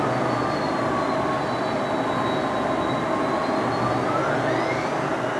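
McDonnell Douglas DC-10 jet engines running at high power during the take-off run: a steady rumbling roar with a whine that slides down in pitch and then climbs back up about four and a half seconds in.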